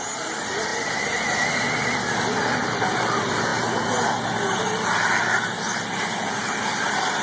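Several radio-controlled off-road buggies racing on a dirt track, their motors whining and rising and falling in pitch as they speed past.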